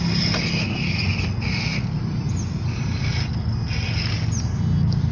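Electric motor and gears of a 1.9-scale RC rock crawler whining in short stop-start bursts of throttle, over a steady low hum.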